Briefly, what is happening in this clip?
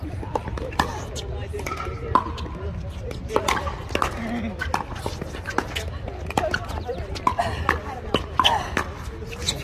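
Pickleball rallies.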